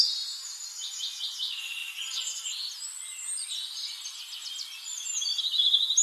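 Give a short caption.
Small songbirds singing: quick, high trills and chirping phrases that come and go.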